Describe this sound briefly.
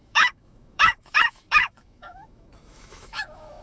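Yorkshire terrier puppy yapping in short, high barks in quick runs.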